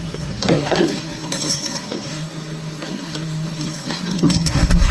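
Scattered clicks and clatter of things being handled around a motor scooter with its seat open, then rustling and wind on the microphone growing louder near the end.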